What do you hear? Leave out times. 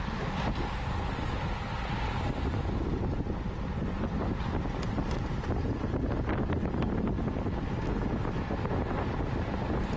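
Wind rushing over the camera's microphone on a road bicycle ridden at race speed. It sounds as a steady low rumble with occasional faint clicks.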